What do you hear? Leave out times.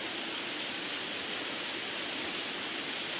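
Waterfall pouring and splashing down a steep rock face.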